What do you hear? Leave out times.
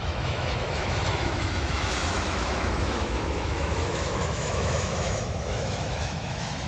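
Boeing 737 airliner's jet engines on final approach, the noise growing steadily louder as the aircraft comes in low and passes, with a swooping whoosh at its loudest.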